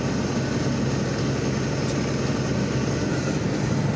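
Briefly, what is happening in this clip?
Steady engine drone and road noise heard from inside a truck's cab while cruising on a highway.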